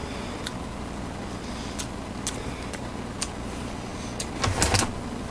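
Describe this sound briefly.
Close-miked eating noises: irregular light clicks and smacks of chewing.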